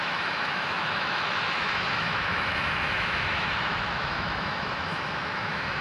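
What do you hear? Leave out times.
Boeing 737-800's CFM56-7B turbofans running at taxi power.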